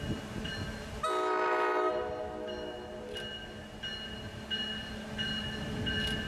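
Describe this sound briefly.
NJ Transit commuter train with a Multilevel cab car leading, sounding its horn in the grade-crossing pattern: two long blasts, a short one and a long one. A crossing bell rings steadily underneath as the train rumbles past.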